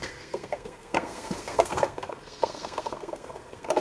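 Small irregular clicks, taps and rustles of thick insulated cable tails being handled and pushed into a consumer unit's main switch terminals, the cables knocking against the switch and enclosure.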